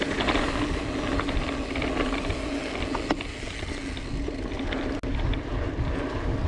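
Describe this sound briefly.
Mountain bike riding on a dirt trail: the rear freehub buzzes steadily while coasting, and the tyres roll over rough ground with scattered knocks and rattles from the bike.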